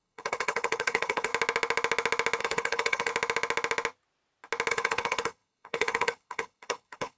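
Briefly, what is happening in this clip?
Hammer blows driving a new bushing into the housing of an Ursus C-360 tractor's starter motor, with the old bushing used as a drift.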